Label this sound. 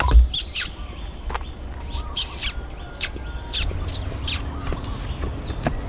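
wood chopping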